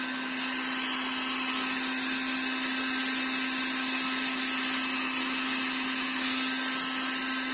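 Philips hand-held hair dryer running steadily: a hum from its motor over a loud hiss of blown air.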